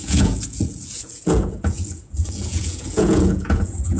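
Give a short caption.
Kitchen knife chopping vegetables (turnip stems, garlic cloves, carrot) against a plastic cutting board: rapid, even strokes in long runs.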